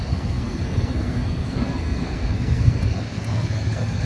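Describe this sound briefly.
Wind buffeting the microphone outdoors, a gusting low rumble that rises and falls.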